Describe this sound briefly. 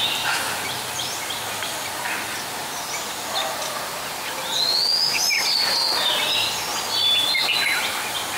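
Red-whiskered bulbul singing faintly.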